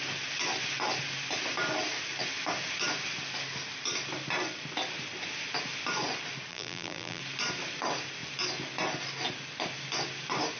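Finely chopped shallots frying in hot oil with mustard seeds in a kadai: a steady sizzle as they are sautéed toward the glassy stage. A perforated spatula scrapes and clicks against the pan about twice a second as they are stirred.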